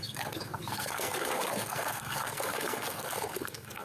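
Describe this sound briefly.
Muddy water sloshing and splashing in a plastic basin as a toy is swished and scrubbed about in it by hand, in irregular splashes.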